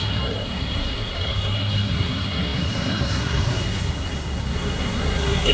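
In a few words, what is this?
vehicle engine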